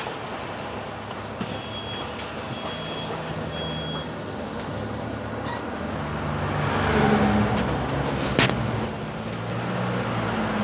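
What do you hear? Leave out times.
Scania K310UB city bus heard from inside.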